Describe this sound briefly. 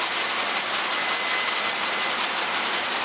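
Engine-room din from a running MAN B&W 6S50MC-C six-cylinder two-stroke marine diesel main engine: a loud, steady mechanical clatter with rapid, even ticking and a faint steady high whine.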